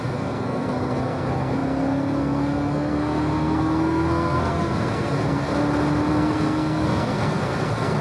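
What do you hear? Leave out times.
2017 Corvette Z06's supercharged 6.2-litre LT4 V8 at full throttle around a race track, heard from inside the cabin over steady tyre and road noise.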